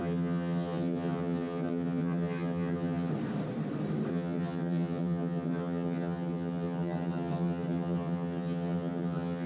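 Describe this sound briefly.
Cabin of a JR Shikoku 2000 series tilting diesel railcar under way: the diesel engine and transmission drone with several steady tones over the rumble of the wheels on the rails.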